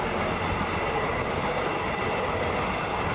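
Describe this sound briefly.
KRDE diesel-electric multiple unit (the KCJB feeder train) passing close by, its diesel engines droning under the steady noise of its wheels on the rails.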